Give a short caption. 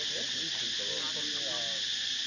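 Steady high-pitched drone of insects in the forest, with indistinct voices chattering faintly underneath.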